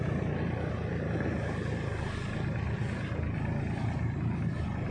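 Old tractor's engine running steadily under load as it tows a sleigh through snow.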